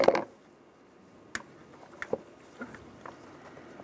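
Engine oil filler cap being twisted off by a gloved hand and lifted out of the valve cover: a handful of light, separate plastic clicks and taps.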